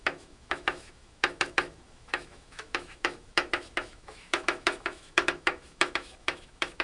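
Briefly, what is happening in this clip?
Chalk on a blackboard while writing.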